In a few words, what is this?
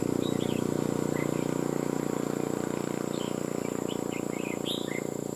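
bulbul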